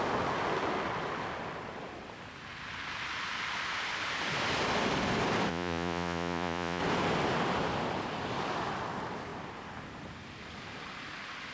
sound of the waves
Zoom H2n MS+XY +Sptial Audio